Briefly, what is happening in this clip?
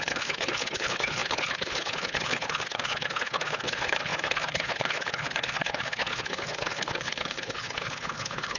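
1923 Witte 1½ hp single-cylinder hit-and-miss gas engine running steadily.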